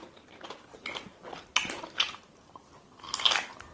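Close-up mouth sounds of eating fufu and slippery ogbono soup by hand: a few short, wet smacks and chews, the loudest about three and a half seconds in.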